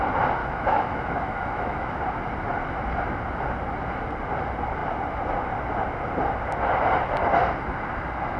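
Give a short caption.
Commuter electric train running along the line, heard from inside the passenger car: a steady rumble of wheels and motors, with irregular clattering over the track now and then.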